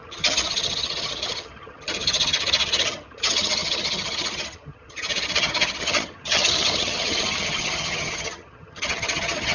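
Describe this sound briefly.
Hand-held turning tool cutting into a red wood vase blank spinning on a wood lathe, a hissing shaving noise in repeated passes.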